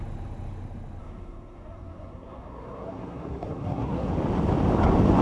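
Piper Warrior rolling down the runway on a touch-and-go: a steady rushing of wind and rolling noise that eases slightly, then grows steadily louder over the last two seconds.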